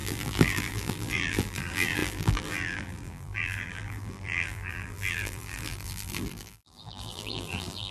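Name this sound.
crow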